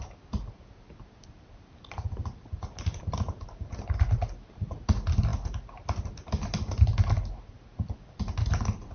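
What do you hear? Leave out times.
Typing on a computer keyboard close to the microphone.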